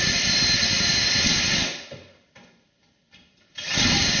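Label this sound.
cordless drill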